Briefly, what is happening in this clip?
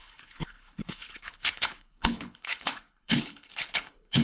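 Hard plastic toy guns clacking and rattling as they are handled and shifted about in a cardboard box.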